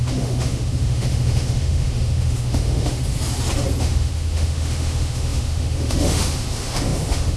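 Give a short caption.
Container wagons of a narrow-gauge freight train rolling past: a steady low rumble broken by irregular clacks and knocks from the wheels on the track.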